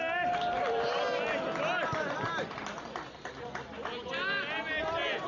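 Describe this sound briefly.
Several voices calling out and talking across an open football pitch, overlapping.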